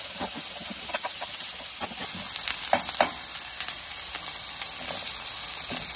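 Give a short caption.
Vegetables sizzling in hot oil in a nonstick frying pan, stirred with a wooden spatula that clicks and scrapes against the pan.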